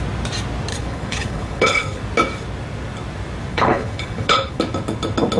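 Metal pastry blender and knife scraping and clinking against a glass mixing bowl while cutting margarine into flour. Scattered ringing clinks at first, then a quick run of clinks near the end.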